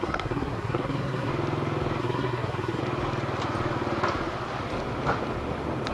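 Small motorbike engine running steadily under the rider, with a fast even pulse, its note dropping away about four and a half seconds in. A single sharp click comes just after the start.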